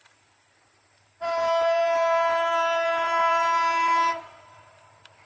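Air horn of an EMD GT38ACL diesel-electric locomotive hauling a passenger train, sounded in one steady blast of about three seconds that starts about a second in and cuts off sharply.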